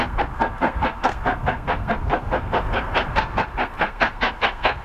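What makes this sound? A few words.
steam locomotive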